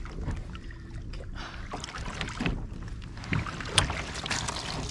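Wind on the microphone and water moving around a kayak, with scattered small knocks and one sharp click about four seconds in.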